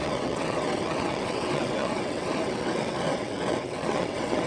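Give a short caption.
Handheld gas blowtorch burning with a steady roar of flame, aimed at a cube of beef on a wire grill rack.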